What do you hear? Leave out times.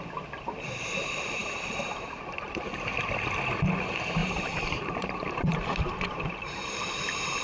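Scuba diver breathing through a regulator underwater, in four slow cycles.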